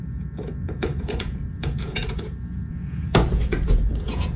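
Irregular small clicks and taps of hands working a factory car stereo's metal chassis and mounting bracket as a piece is taken off, with a few heavier knocks against the table near the end.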